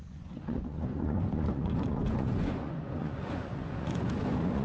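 Wind rumbling on the microphone over water sloshing around a kayak, growing much louder about a second in.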